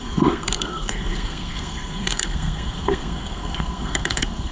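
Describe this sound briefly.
Scissors snipping through the small fin bones around the edge of a large flounder.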